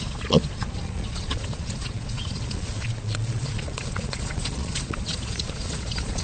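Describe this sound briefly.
Piglets grunting faintly as they root and graze in grass, with scattered small clicks and rustles.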